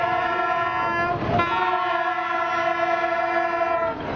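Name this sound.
horn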